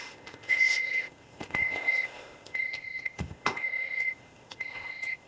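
Aftermarket push-button start kit's sensor beeper sounding a steady high beep about once a second, each beep about half a second long. It signals that the keyless sensor is still active after engine shut-off and will stop within some seconds once the sensor locks. A couple of short knocks sound partway through.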